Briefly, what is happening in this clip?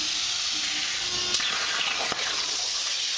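CNC plasma cutting torch cutting letters into steel plate, giving a steady loud hiss.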